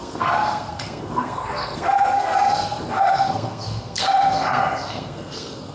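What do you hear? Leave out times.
Crisp green mango slices being bitten and chewed, with sharp crunches.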